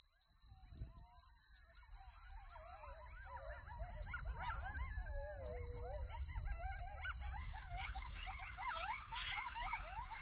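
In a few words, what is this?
cricket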